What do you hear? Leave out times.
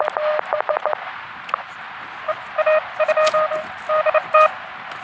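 Morse code (CW) tones from a truSDX QRP transceiver over a steady hiss of band noise.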